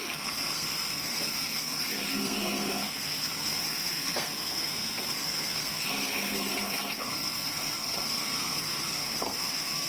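Large vertical band saw running and cutting through a chunk of wood fed by hand: a steady hiss with a high steady tone over it, the cutting sound changing briefly about two and six seconds in.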